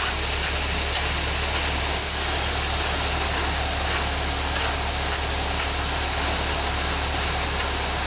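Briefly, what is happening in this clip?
Diesel engine of a ready-mix concrete truck running steadily during a pour, a constant low hum under a wide rushing noise.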